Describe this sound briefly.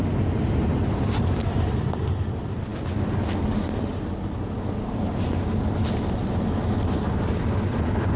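Steady road noise inside a moving car's cabin.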